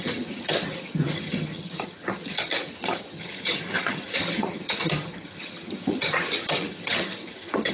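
Chess pieces set down on the board and chess clock buttons pressed in a fast blitz game. It comes through as a string of sharp, irregular clicks and knocks, about a dozen of them.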